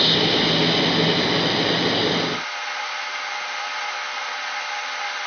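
DC TIG welding arc on carbon steel, a steady hiss with a faint hum under it. About two seconds in, the sound turns abruptly thinner, with the low end gone, as the welding is shown sped up.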